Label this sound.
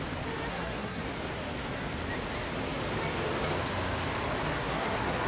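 traffic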